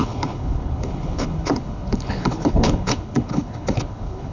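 Irregular sharp clicks and knocks, about a dozen, as a part is pressed and worked into place on top of a car engine without seating.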